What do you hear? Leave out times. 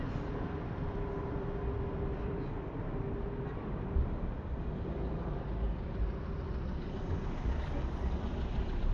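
Road traffic on a city street: cars and other vehicles passing steadily.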